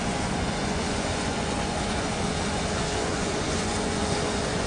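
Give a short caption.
Steady low engine drone from the passing cape-size bulk carrier and the small pilot boat beside it, with a humming tone that fades in and out, over a haze of wind and water noise.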